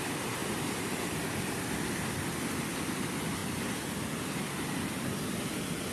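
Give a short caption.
Waterfall pouring onto rocks and a rushing stream below it: a loud, steady rush of water that does not let up.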